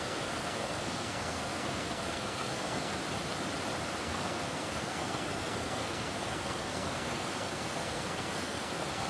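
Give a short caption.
Rocky mountain stream pouring over boulders in small cascades: a steady, unbroken rush of water.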